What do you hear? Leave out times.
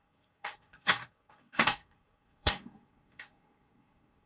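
A run of separate clicks and knocks as equipment is handled and set down on a tabletop.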